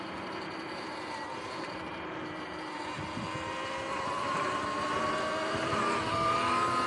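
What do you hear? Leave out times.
Sur-Ron X electric dirt bike riding, its motor and freshly replaced chain and sprocket giving a whine.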